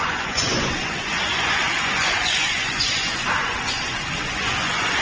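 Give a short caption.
Automatic case packer running: a pneumatic gripper head lifting 5-litre oil bottles into cartons, over a steady machine din with repeated short hisses of air and clacks.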